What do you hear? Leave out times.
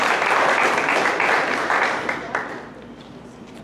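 Audience applauding.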